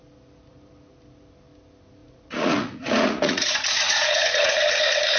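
Contents of a glass jar of white, foaming liquid being mixed by hand: a loud, rough, continuous noise that starts abruptly about two seconds in, with two short bursts and then a steady run. Before it only a faint hum.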